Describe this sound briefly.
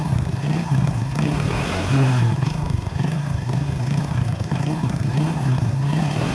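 A small 70cc single-cylinder motorcycle engine: clicks and rattles over a low rumble.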